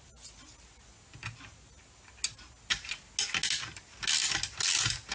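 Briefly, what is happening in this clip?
Ratchet wrench clicking in back-and-forth strokes, tightening the bolts of a compressor base plate on its mount tray.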